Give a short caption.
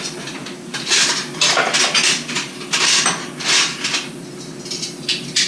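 Metal serving utensils and cutlery clinking and scraping against dishes as food is served.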